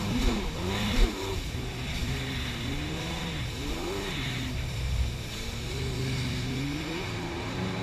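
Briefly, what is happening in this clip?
Wave runner's engine running at speed, its pitch rising and falling again and again as it revs up and down, over a steady rush of water spray and wind.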